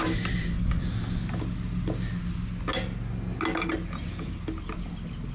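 A steel open-end wrench clinking and clicking against the threaded air-filter fitting on an air compressor's pump head as it is tightened snug: a few sharp metal clicks spread out over several seconds, over a steady low hum.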